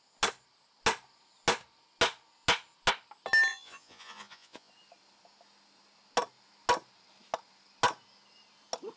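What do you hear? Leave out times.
Steel hammer driving nails into wooden boards.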